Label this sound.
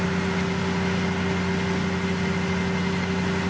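engine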